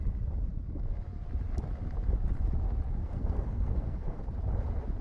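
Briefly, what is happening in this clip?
Steady wind buffeting the microphone of a camera on a fast-moving electric mountain bike, with the rumble of its tyres rolling on a gravel road.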